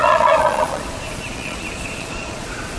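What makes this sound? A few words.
turkey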